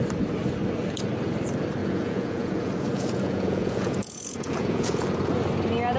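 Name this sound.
handcuffs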